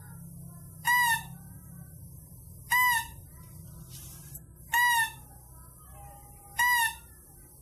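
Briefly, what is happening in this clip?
Mouse-deer lure call (pikat pelanduk).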